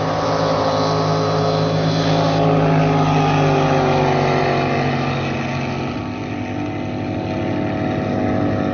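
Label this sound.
jet boat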